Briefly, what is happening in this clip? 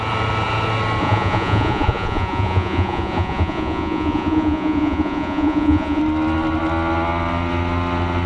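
Racing motorcycle's engine heard close from the bike itself, held at high revs through long corners.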